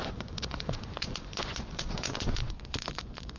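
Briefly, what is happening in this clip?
Freshly lit campfire of dry twigs, wood shavings and split kindling crackling as it catches, with many sharp, irregular pops and snaps.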